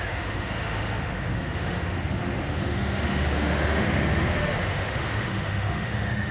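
Low, steady rumble of a vehicle engine, growing louder about halfway through and then easing off.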